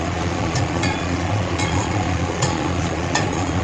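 Slotted metal spatula stirring sautéing onions, tomatoes and green chilies in a stainless steel pot, clinking against the pot about six times over a steady frying sizzle.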